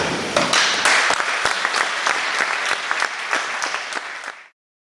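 Audience applause breaking out as the choir's final chord fades, a dense crackle of many hands clapping. It stops abruptly near the end.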